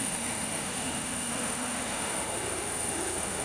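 Eurocopter EC135 helicopter lifting off and climbing: steady, loud rotor and turbine noise with a high, steady whine on top.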